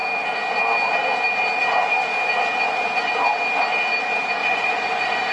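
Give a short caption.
Onboard sound systems of MTH O-gauge model diesel locomotives playing idling diesel engine sounds through their small speakers, joined by a freight train rolling along three-rail track.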